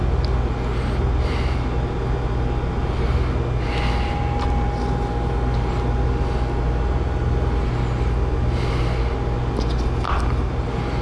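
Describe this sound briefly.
Steady low machine hum with a faint high whine, broken by a few sharp clicks and crackles of a clear plastic tub being handled.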